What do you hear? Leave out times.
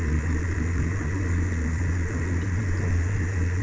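Room tone: a steady low hum with a faint hiss, unchanging throughout, and no audible handling sounds.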